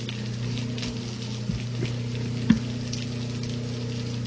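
Potato pancakes sizzling and crackling as they fry in an electric skillet, over a steady low hum. A sharp tap sounds about two and a half seconds in, with a few smaller clicks around it.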